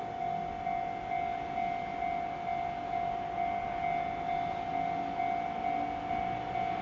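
JR Freight EF210 electric locomotive accelerating a container freight train: a steady high whine throughout, with a lower gear whine that rises in pitch in the second half.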